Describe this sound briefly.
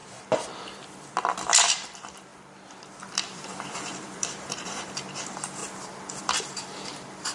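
Table-assembly hardware clinking and knocking as the frame bolts are backed off and the parts shifted to line up the bolt holes.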